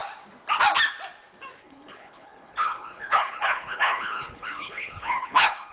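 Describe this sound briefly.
Maltese puppy yapping: rapid, high-pitched barks in fast runs with a few short lulls.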